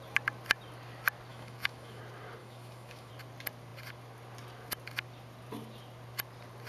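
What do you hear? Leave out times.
A Sphynx cat purring steadily close to the microphone.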